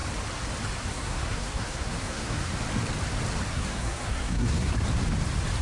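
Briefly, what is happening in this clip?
Heavy rain falling steadily on a yard, trees and street.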